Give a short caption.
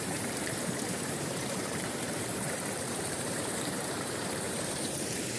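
Fırnız stream running steadily over stones.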